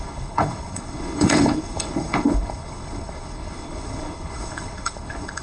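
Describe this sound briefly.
Scattered light plastic clicks and taps as vintage Ghostbusters action figures are handled and their spring-action features worked.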